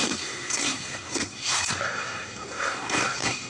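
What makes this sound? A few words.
soil scraping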